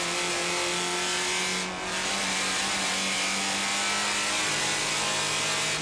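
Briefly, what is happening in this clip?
Porsche 944 Spec race car's 2.5-litre four-cylinder engine heard from inside the cockpit under hard acceleration on track. Its pitch climbs steadily and falls back at each gear change, over steady wind and road noise.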